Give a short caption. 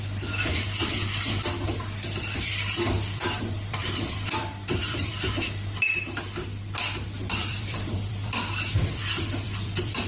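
A spoon stirring and scraping around a stainless steel saucepan, with frequent irregular clinks against the pot's side and bottom, as flour is stirred into a corn and milk mixture over the heat. A steady low hum runs underneath.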